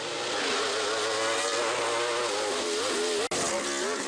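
Wolf GB08 Thunder sports prototype's racing engine running hard at high revs. There is a brief drop-out about three and a half seconds in, and after it the pitch falls and climbs again several times near the end.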